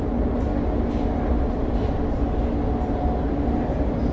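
London Overground Class 710 electric train running along the track, heard from inside the carriage: a steady rumble with a steady hum running through it.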